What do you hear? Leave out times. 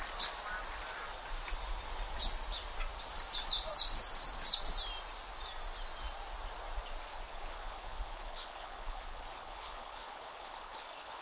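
Outdoor forest ambience of birds chirping and trilling in short high calls over a faint steady hiss.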